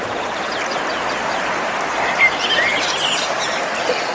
Klosterberg, Bad Berka, Deutschland - Beneath the Ilm Bridge #4
*Recording technique: inverted ORTF.
vociferous tones and textures
Recording and monitoring gear: Zoom F4 Field Recorder, RODE M5 MP, Beyerdynamic DT 770 PRO/ DT 1990 PRO.